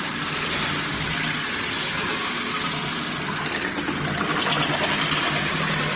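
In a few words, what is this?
running tap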